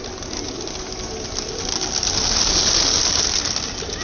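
A flock of domestic pigeons taking off, the flutter and clatter of many wings swelling about two seconds in, loudest near three seconds, then easing.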